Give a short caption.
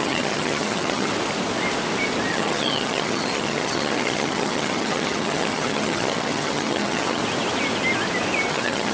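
Mountain river cascades rushing steadily.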